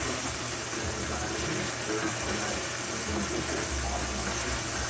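Hamburger patties sizzling steadily in a frying pan.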